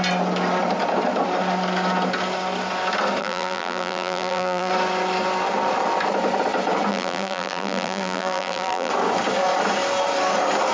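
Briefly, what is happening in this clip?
Construction machinery running with a steady low hum, overlaid with irregular clicking and rattling.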